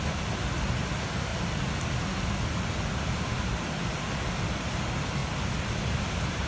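Steady rushing of a waterfall mixed with wind buffeting the phone's microphone as a low, uneven rumble.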